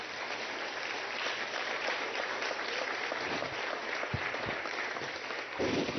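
Applause from a chamber of seated legislators: many hands clapping steadily together, with a louder knock or two near the end.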